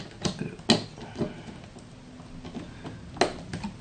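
A few sharp knocks and clicks as the metal chassis of a Honeywell avionics display unit is handled and turned over on a work mat. The loudest knock comes about three and a half seconds in.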